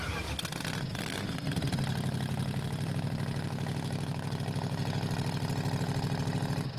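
An engine idling with an even, quick pulsing beat, holding a steady pace.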